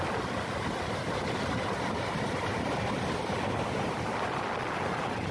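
Ocean surf breaking and washing up a sandy beach in a steady roar of noise, with wind buffeting the microphone.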